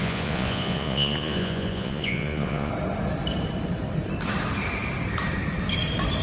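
Badminton rally: sharp cracks of rackets hitting the shuttlecock, one at the very start and several more in quick succession near the end, with a few short high squeaks in between. It all sounds over the steady background noise of a large sports hall.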